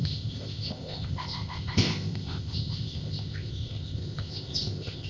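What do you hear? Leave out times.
Backyard chickens clucking with chicks peeping, in quick runs of short high calls, while the flock feeds.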